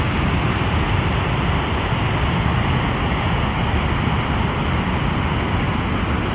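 Steady rushing noise of the waterfall's water, with a low rumble of wind on the microphone.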